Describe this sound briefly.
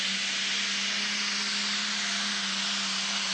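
Pro stock pulling tractor's single-turbocharged diesel engine running flat out under full load while pulling the sled, one loud steady note that holds nearly level.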